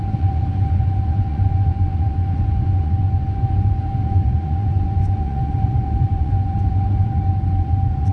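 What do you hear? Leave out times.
A Boeing 777-300ER's GE90-115B jet engines at takeoff thrust during the takeoff roll, heard from inside the cabin. A steady low rumble carries a single steady whine above it.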